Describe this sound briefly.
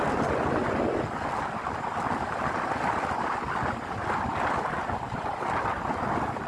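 Steady road noise from a car driving on an unpaved gravel-and-dirt road, with wind rushing over the microphone.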